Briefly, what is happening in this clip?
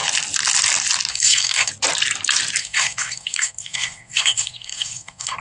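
Crinkly crunching as a clear plastic piping bag packed with small flat confetti pieces is squeezed in the hands: a dense run of short crackles.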